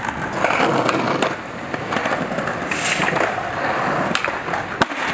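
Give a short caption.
Skateboard wheels rolling over concrete, broken by several sharp clacks of the board hitting the ground.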